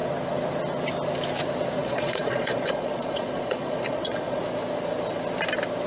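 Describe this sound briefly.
Steady hum inside a stationary car.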